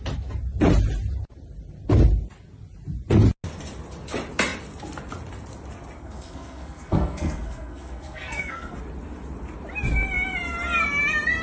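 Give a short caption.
Several silver tabby kittens meowing over one another, with many high, wavering, repeated meows, while a plate of food is held above them. A few loud knocks come before the meowing starts, over a steady low hum.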